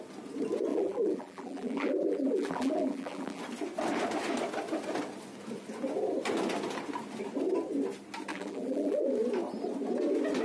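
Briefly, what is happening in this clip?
Domestic pigeons cooing, a run of low warbling coos one after another with hardly a pause. A few short knocks and rustles come in between.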